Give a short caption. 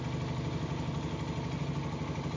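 Honda CB400SS's 397 cc air-cooled, carburetted four-stroke single-cylinder engine idling steadily.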